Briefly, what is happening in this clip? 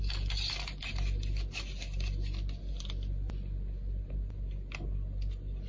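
Hands fiddling with a small black plastic part of a vlogging kit: scattered light clicks and some rustling, with a steady low hum underneath.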